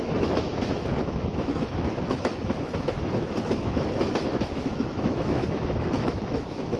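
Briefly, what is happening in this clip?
Bangladesh Railway passenger train, the Mohanonda Express, running at speed, heard from an open coach door: a steady rumble with frequent clicks of the wheels over rail joints.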